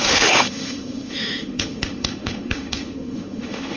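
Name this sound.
sand scraping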